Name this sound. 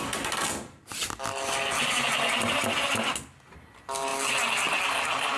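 cordless drill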